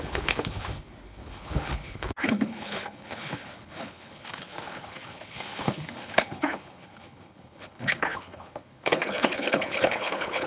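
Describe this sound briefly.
Bernina sewing machine stitching a band onto fabric in runs of fast, even stitches.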